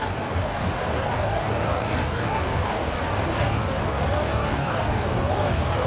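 Police motorcycle engines running as the bikes ride slowly past, with a low rumble that swells in the middle, under crowd chatter.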